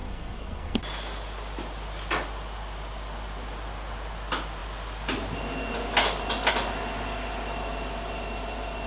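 Getting into a parked MGB: about six separate clicks and knocks, the car door opening and shutting, with the loudest pair a little past halfway, over a steady low hum. A faint steady high tone comes in about halfway through.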